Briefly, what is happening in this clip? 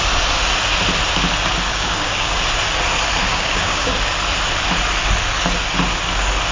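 Rice noodles, bean sprouts and vegetables sizzling steadily in a hot oiled wok on a fairly high heat, stirred with a wooden spatula that gives a few faint light taps and scrapes.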